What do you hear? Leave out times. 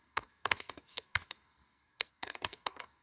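Typing on a computer keyboard: quick, irregular keystroke clicks in bursts.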